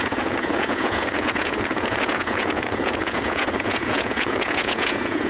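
Wind buffeting the microphone of a phone filming from a moving motorcycle, over the motorcycle's running engine, with many small knocks and clatters throughout.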